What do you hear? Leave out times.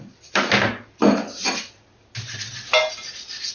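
Metal parts clinking and clattering as they are set down.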